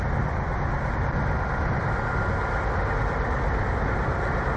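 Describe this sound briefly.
Steady drone of idling semi-truck diesel engines, with a thin steady whine running through it.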